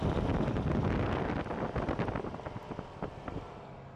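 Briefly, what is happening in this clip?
2008 Mack Pinnacle heavy truck running.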